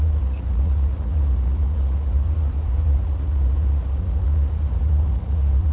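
Steady low hum with a faint even hiss, unchanging throughout: background noise of the room and recording.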